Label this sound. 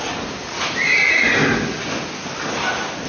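horse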